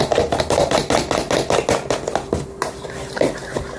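Eggs being beaten by hand in a plastic container, the utensil clicking against its sides in a fast, even rhythm of about six strokes a second. The strokes stop about two and a half seconds in, with a single stroke later.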